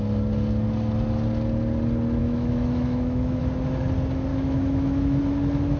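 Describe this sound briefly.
Car engine heard from inside the cabin at speed on a track.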